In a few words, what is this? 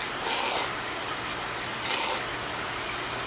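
noodle slurping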